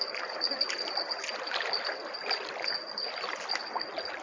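River water lapping and splashing at the bank, with a thin, steady high whine running through it.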